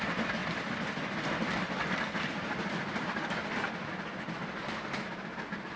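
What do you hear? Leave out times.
Two steam locomotives double-heading a passenger train as it pulls away.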